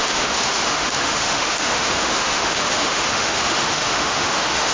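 Steady soft rain: an even hiss of rainfall with scattered small drop ticks.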